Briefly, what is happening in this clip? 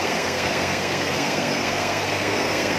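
River water rushing steadily over rocks in shallow rapids.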